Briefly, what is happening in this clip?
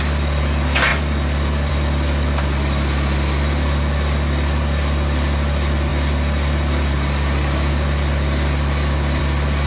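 Vermeer D16x20 Series II horizontal directional drill's diesel engine running steadily with a deep hum.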